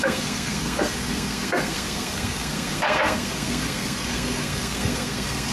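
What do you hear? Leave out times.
Sliced peppers and mushrooms sizzling in a frying pan while a utensil stirs and scrapes them.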